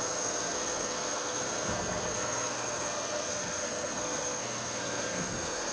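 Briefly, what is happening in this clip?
CNC machining center cutting the main bearing bores in a billet aluminium engine block under flood coolant: a steady machine din of spindle, cutter and coolant spray with a high steady whine.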